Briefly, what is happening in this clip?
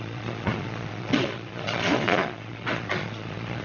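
Serving utensils clinking and scraping against pans and plates as food is dished up.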